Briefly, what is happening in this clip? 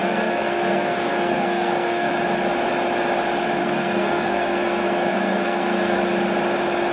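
TimberKing 1220 band sawmill running steadily: a constant machine hum with unchanging tones.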